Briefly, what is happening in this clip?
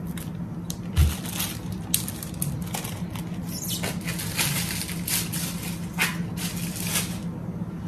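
Soft crinkling and light clicks of hands and packaging working over a foil pan while dry seasoning is sprinkled and rubbed onto a whole catfish.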